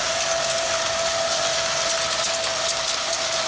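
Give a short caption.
Electric power trowel running steadily on fresh concrete: a constant motor whine over the hiss of its four blades sweeping the wet surface.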